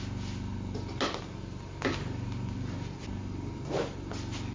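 A metal spoon knocking and scraping against a stainless steel pot of cooked rice: four short knocks spread over a few seconds, over a steady low hum.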